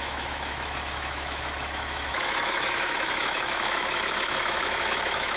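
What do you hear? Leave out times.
Diesel engine of a 1997 Peterbilt 379 truck. A few clicks.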